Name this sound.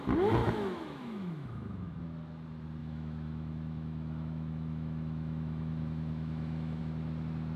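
car exhaust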